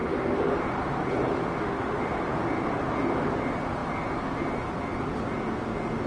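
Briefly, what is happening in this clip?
Hanshin 7861-series electric train approaching along a single track, a steady running sound of wheels and motors.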